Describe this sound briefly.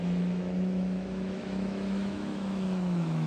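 Dodge Ram 3500's Cummins turbo-diesel inline-six pulling a sled at full load. The engine note holds steady and rises slightly.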